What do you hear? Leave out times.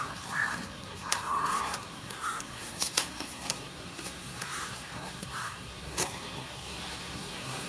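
Crows cawing in a string of short calls, with a few sharp clicks and taps as a small cardboard box is handled and pulled open.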